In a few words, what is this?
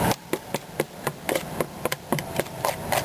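traffic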